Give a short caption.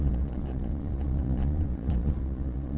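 Car driving, heard from inside the cabin: a steady low rumble of engine and tyres on the road, with a faint engine hum that comes and goes.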